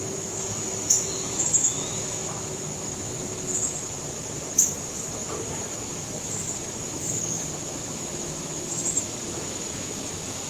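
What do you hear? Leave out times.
Outdoor nature ambience: a steady, high-pitched insect drone.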